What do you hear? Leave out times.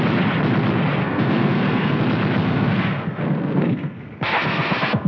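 Infantry gunfire on an old film soundtrack.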